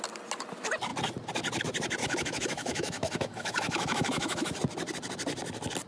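A bare hacksaw blade held in the hand, sawing through a plastic pipe stub with rapid back-and-forth rasping strokes. The cut finishes near the end, with a sharp click as the top comes free.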